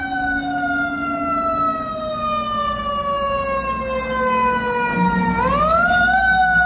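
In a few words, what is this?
siren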